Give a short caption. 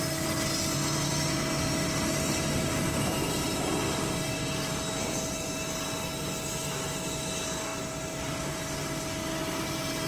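CNC stone engraving machine's spindle running steadily as its router bit carves a scroll pattern into a stone slab, a steady whine over grinding noise.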